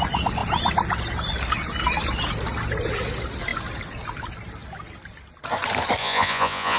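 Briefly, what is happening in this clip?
Muddy water sloshing and trickling around a husky lying in a water-filled hole.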